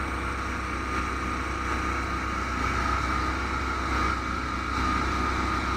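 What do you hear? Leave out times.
Paddy thresher running at working speed while being fed with crop: a steady machine drone with a constant high whine over it.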